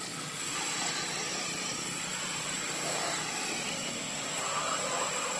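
Steady outdoor background hiss with a constant thin high-pitched whine over it, and no distinct calls or knocks.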